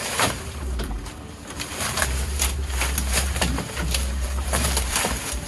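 Fresh leafy branches rustling and crackling as they are pushed into a slatted bamboo feed trough, with repeated sharp crackles and knocks against the bamboo, over an uneven low rumble.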